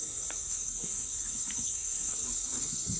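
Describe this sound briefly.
Steady, high-pitched insect chorus, unbroken throughout, with a couple of faint clicks.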